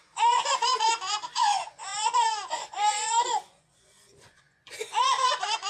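A baby laughing in quick, high-pitched bursts: two bouts of laughter with a pause of about a second between them.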